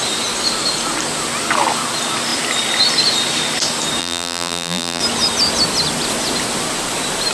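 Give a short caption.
Outdoor ambience.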